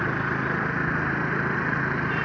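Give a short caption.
Motorcycle engine running steadily as the bike rides along.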